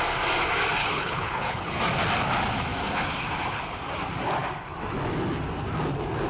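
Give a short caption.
Blue Angels F/A-18 Hornet flying past, its twin turbofan engines making loud jet noise.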